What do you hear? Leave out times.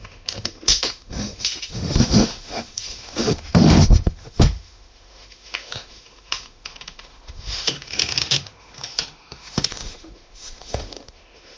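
Plastic toy pieces clicking, clattering and knocking on a wooden tabletop as a hand works a Lego brick launcher and moves the toys.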